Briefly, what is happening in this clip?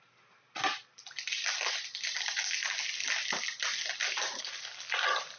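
Foil wrapper of a baseball card pack being torn open and crumpled.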